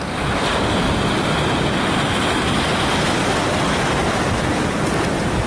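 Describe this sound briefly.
Surf: a large breaking wave's whitewater rushing in around the waders.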